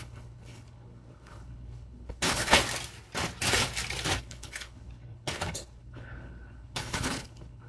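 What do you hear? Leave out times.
Intermittent kitchen handling sounds: several short bursts of crinkling and scraping, with quiet gaps between, over a steady low hum.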